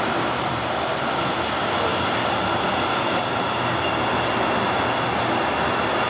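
Guangzhou Metro train running into the station behind the platform screen doors: a loud, steady rumble of wheels and running gear, with a faint high whine coming in near the end.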